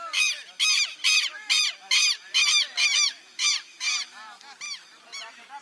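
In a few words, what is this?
bird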